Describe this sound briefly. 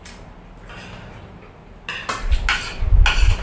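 Spoons and forks clinking and scraping against ceramic bowls and plates during a meal.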